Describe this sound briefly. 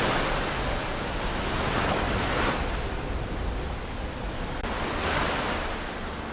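Ocean surf.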